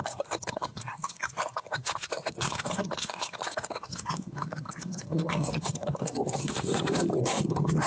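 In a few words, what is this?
chewing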